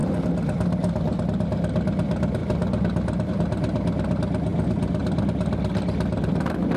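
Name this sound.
motorcycle engine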